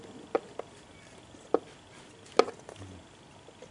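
Four sharp, isolated plastic clicks and taps spread over a few seconds, the third the loudest, as a homemade fuse and relay box and its wire connectors are handled and pressed into place in a scooter's plastic battery compartment.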